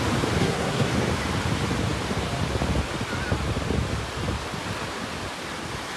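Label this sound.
ocean waves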